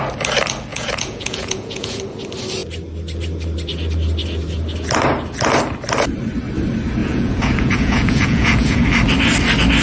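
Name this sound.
marker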